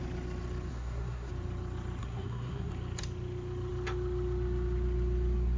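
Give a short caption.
Manitou MSI 30 forklift's engine idling steadily at an unchanging pitch.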